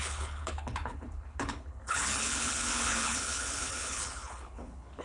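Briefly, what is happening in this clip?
Cordless electric screwdriver with a Torx T15 bit backing out the dishwasher's front-panel screws.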